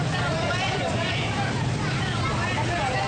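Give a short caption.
Crowd of parade carriers and onlookers talking and calling out at once, several voices overlapping, over a steady low rumble.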